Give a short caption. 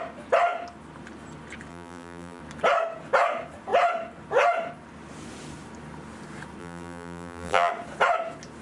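A dog barking in short runs of three or four sharp barks.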